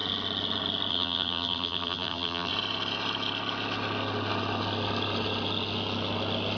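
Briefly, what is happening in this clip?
Heavy diesel engines running steadily: a John Deere self-propelled forage harvester chopping a heavy crop, with the silage trucks running alongside. A constant low hum with a high whine above it.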